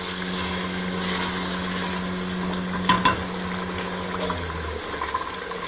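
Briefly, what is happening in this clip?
Mutton, tomato paste, oil and spices frying and sizzling steadily in an aluminium pot as a wooden spoon stirs them.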